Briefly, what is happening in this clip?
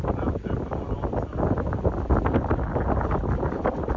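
Hurricane-force wind buffeting the microphone from a moving truck: a loud, gusty rushing that rises and falls throughout.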